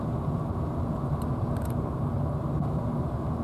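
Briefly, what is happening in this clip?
Steady low outdoor rumble with a faint hum in it, of the kind distant traffic or an engine makes.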